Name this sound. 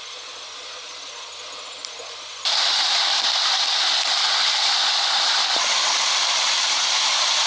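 rushing noise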